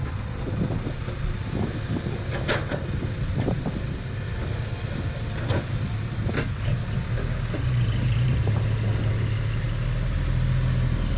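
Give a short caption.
Diesel engines of a Komatsu excavator and a six-wheel dump truck running, with sharp clanks and knocks throughout.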